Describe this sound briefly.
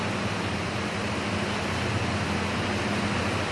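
Loud, steady machinery noise of a poultry processing plant, with a constant low hum running under it.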